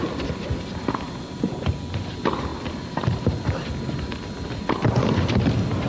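Tennis rally in a doubles match: sharp pops of racket strikes and ball bounces at uneven spacing, coming faster near the end as the players exchange volleys at the net.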